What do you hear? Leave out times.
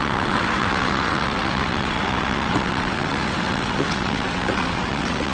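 Street traffic.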